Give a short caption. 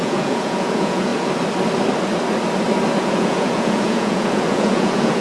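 Rhaetian Railway passenger train rolling over the rails: a steady rumble that slowly grows louder, with one sharp click late on.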